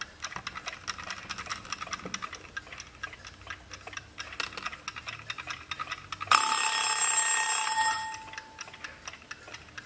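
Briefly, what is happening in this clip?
Clockwork kitchen timer of a 1950s Junghans Max Bill ceramic wall clock ticking rapidly and evenly while its dial is turned by hand.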